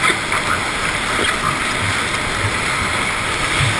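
Steady rush of whitewater rapids around a raft, with a few short knocks and splashes in the first second and a half.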